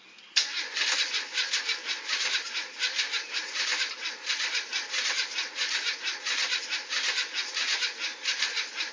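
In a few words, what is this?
car starter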